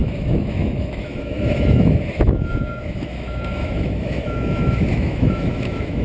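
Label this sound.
reversing alarm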